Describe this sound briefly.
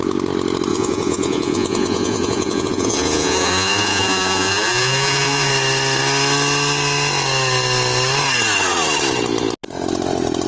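Echo CS-590 Timberwolf two-stroke chainsaw bucking a downed log at full throttle, its engine note dropping and wavering under load as the chain cuts through the wood.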